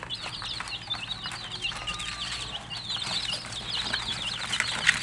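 A brood of week-old chicks peeping without a break: many short, high chirps overlapping one another, with scattered faint clicks.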